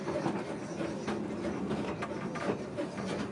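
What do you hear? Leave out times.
Narrow-gauge railway carriage running behind a steam locomotive: a steady rumble with the wheels clicking and clattering over the rail joints.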